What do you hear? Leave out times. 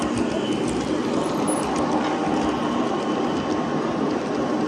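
Model trains running past on the layout's track: a steady rolling noise of wheels on the rails, with light clicking.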